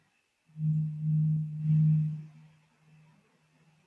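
A man humming on one low, steady note for about two seconds, starting just under a second in and swelling and easing a few times.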